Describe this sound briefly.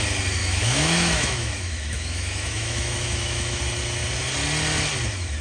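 Honda CBR900RR Fireblade's inline-four engine idling.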